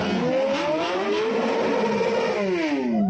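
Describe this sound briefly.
Several motorcycle engines revving over and over, their pitch sweeping up and falling back in overlapping waves.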